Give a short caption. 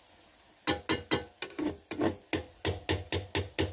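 Chickens calling now and then, a rooster crowing among them.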